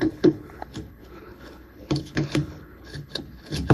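Hard plastic knocks and rubbing as a Whirlpool Duet washer's drain pump is worked loose and slid out of its housing, with several short clunks spread across the few seconds.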